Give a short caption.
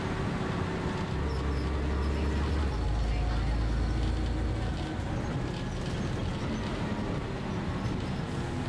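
Cummins LT10 diesel engine of a 1993 Leyland Olympian double-decker bus running on the road, heard from inside the saloon, with a low drone that steps up and down as engine speed changes.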